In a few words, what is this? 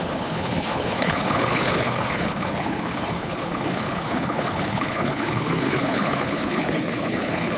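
road traffic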